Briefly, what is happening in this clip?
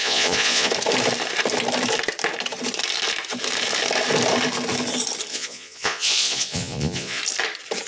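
Painted blocks of gym chalk crushed and crumbled between bare hands: dense, continuous crunching and crackling of breaking chalk.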